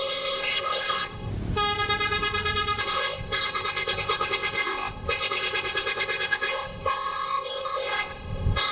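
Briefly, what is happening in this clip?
Tour bus telolet basuri horn playing a tune: a run of held, rapidly pulsing horn notes with glides between pitches, in short phrases broken by brief pauses.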